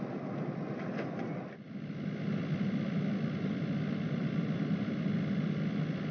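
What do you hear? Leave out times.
Steady ambience of distant traffic with a few faint high chirps and clicks.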